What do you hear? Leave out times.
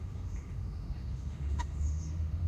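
Wild birds calling and singing: short, sharp calls at irregular moments.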